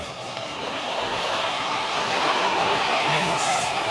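Arena noise heard through a hockey player's wireless body mic: a steady rushing of crowd and rink sound that grows louder. A faint voice comes in near the end.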